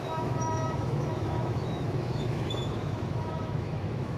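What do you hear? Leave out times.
Dense city street traffic of motorbikes and scooters, with cars and vans among them: engines running in a continuous low rumble, broken several times by short horn toots.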